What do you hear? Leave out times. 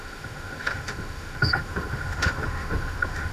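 Sailing yacht under way: a low rush of wind and water over the boat, with scattered clicks and knocks from the crew working the winch and lines. A faint steady two-note hum runs under it all.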